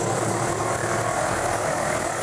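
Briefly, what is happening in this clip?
Hughes 500-type turbine helicopter running.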